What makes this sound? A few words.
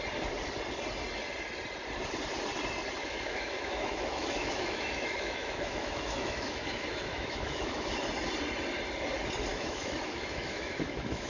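freight train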